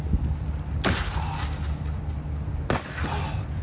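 Sledgehammer striking the wreckage of a dismantled sofa bed twice, about two seconds apart, each blow a sharp crash with a brief clatter after it.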